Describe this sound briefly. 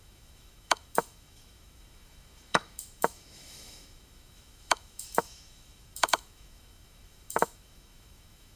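Computer mouse button clicks as chess moves are made on an online board: short, sharp clicks at an irregular pace, many in quick pairs.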